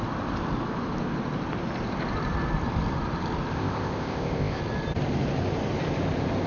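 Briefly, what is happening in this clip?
Steady low rumble of vehicle engines and road traffic, with no distinct events.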